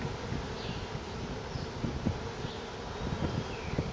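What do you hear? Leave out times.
Honey bees buzzing in a steady hum around a frame of bees held over an open nuc box.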